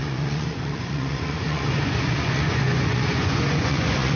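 A motor vehicle engine running with a steady low hum amid road traffic, growing a little louder about halfway through.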